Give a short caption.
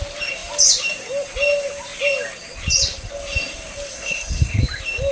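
Birds calling: a steady series of short, arched low notes.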